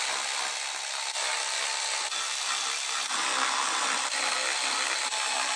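Cordless electric ratchet running steadily, its motor whirring as it spins out the lower intake manifold bolts.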